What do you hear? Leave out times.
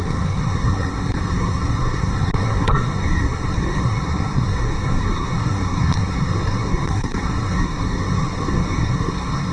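Turboprop airliner heard from inside the cabin on final approach.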